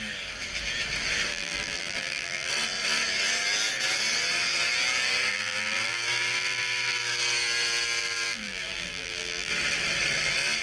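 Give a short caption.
Racing snowmobile engine at high revs.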